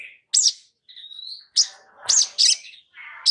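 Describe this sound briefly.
Little spiderhunter (sogok ontong) calling.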